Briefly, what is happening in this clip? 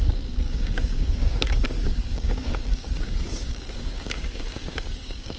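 Mountain bike being ridden along a dirt trail: wind rumbling on the microphone and tyres running on the dirt, with many sharp clicks and rattles from the bike over the bumps.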